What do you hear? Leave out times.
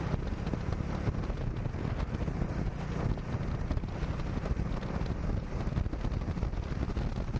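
Bajaj Dominar 400's single-cylinder engine running while riding on the highway.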